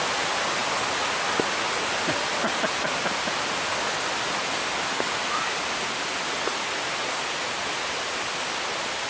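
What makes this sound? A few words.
waterfall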